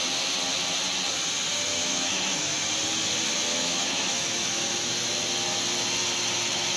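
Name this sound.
motorcycle engine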